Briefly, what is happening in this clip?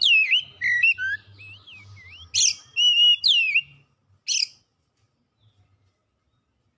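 Oriental magpie-robin singing.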